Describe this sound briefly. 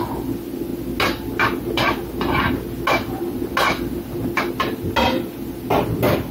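Butter melting in a hot skillet, crackling with scattered sharp pops at irregular intervals. A faint steady hum lies underneath.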